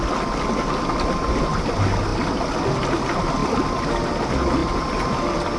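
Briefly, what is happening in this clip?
Steady rushing of flowing water, an even, unbroken sound like a small stream.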